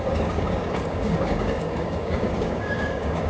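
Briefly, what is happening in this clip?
Passenger train in motion, heard from its open-sided car: a steady rumble and rattle of the car's wheels rolling along the track.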